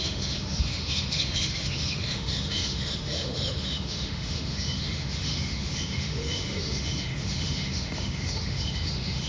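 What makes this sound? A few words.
birds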